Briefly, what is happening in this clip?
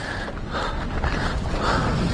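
Heavy wind buffeting on the microphone of a mountain bike ridden fast down a trail, over a steady rumble of tyres and frequent knocks and rattles from the bike on rough ground.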